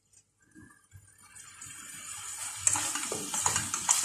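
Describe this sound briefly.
Chicken pieces sizzling in a stainless steel pot.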